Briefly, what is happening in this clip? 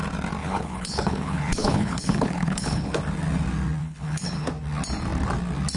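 Spiral Capricorn 90MF and Dark Wolf DF145FS metal Beyblades launched one after the other into a plastic stadium.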